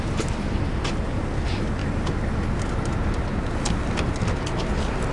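Steady low rumble of a car engine idling, heard from inside the cabin, with scattered light clicks.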